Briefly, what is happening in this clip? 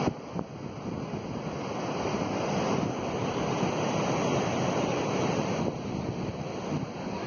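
Swollen, flooded Cauvery river rushing in turbulent rapids, a steady wash of water noise, with wind buffeting the microphone.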